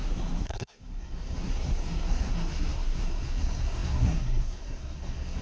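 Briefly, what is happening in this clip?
Ashok Leyland bus engine and road noise heard from inside the cab while driving.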